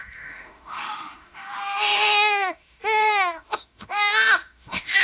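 Newborn baby crying: a short breathy huff, then a series of wailing cries that bend down in pitch, each louder than the last, the loudest near the end.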